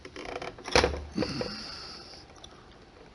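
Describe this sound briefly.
Small metal clicks and scrapes of steel forceps working at the twist lock under a Willcox & Gibbs automatic tension, trying to catch its slots and turn a lock that is stiff to turn. The clicks are scattered.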